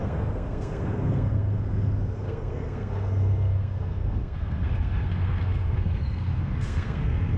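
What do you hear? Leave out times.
City street traffic heard from a moving car: a steady low rumble of engines and road noise.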